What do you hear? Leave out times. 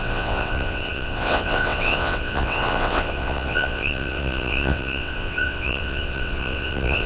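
A chorus of coqui frogs calling at night.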